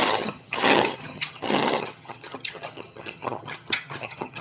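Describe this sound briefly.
Two people slurping ramen noodles and chewing.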